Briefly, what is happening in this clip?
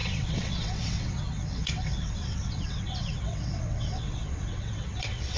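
Birds chirping in the background, with many short, high, falling chirps.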